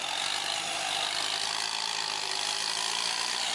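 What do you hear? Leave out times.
Kubota M9540 tractor's four-cylinder diesel engine running under load as its front blade pushes and levels soil; the engine note wavers up and down and dips briefly several times.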